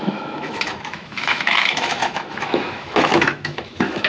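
A few light knocks and clatters of hard objects being handled, with a short scraping rustle about one and a half seconds in.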